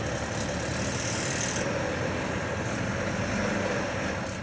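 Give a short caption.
Engine of a Mitsubishi four-wheel drive running steadily as it crawls slowly up a sandstone rock step.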